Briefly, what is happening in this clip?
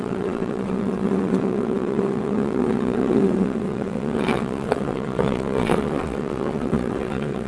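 A car being driven: its engine runs steadily over tyre and road noise.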